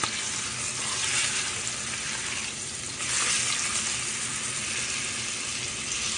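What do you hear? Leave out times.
Breaded red snapper fillets frying in hot oil in a stainless steel skillet: a steady sizzle.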